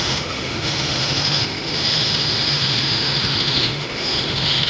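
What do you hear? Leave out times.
Wood lathe running while a turning tool cuts the spinning wood: a steady rushing, hissing noise.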